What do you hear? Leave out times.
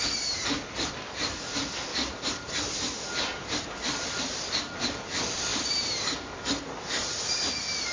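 JZ class 25 0-6-0 steam tank locomotive working at walking pace, steam hissing from its cylinders, with short rising-and-falling squeals now and then.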